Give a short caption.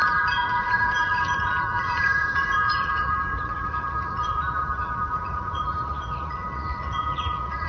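Wind chimes ringing in a breeze.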